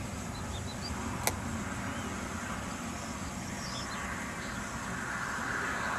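Airbus A350 XWB's Rolls-Royce Trent XWB jet engines at taxi power, heard from a distance as a steady low rumble with a hiss that swells a little about four and a half seconds in. A single sharp click about a second in.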